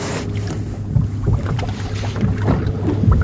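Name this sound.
outboard motor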